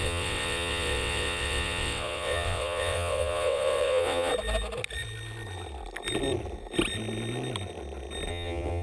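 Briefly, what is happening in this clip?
VideoRay Pro4 ROV's electric thruster motors whining underwater, their pitch gliding up and down as the thrusters change speed.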